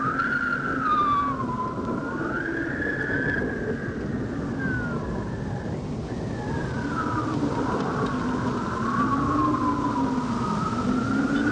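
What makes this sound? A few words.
soundtrack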